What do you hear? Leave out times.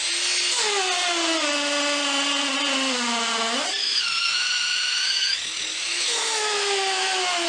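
Makita DTP141 cordless 4-mode impact driver running in hammer-drill mode, drilling into brick with a masonry bit.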